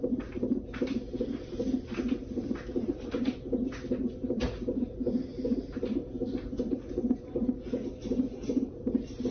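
Fetal heartbeat through a fetal monitor's Doppler ultrasound transducer: a fast, even whooshing pulse of about two and a half beats a second, with scratchy clicks over it.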